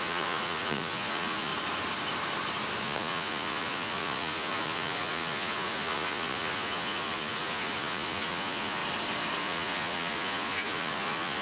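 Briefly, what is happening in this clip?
Steady rushing noise of a blacksmith's forge running.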